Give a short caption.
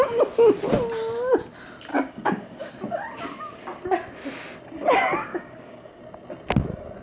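People laughing and giggling in a small room, in short bursts.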